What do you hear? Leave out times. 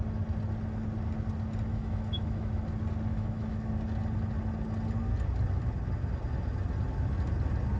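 Combine harvester running with its threshing drive engaged, a steady engine hum heard from inside the cab.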